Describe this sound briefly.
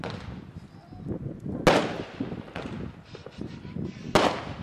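Consumer fireworks battery firing aerial shots.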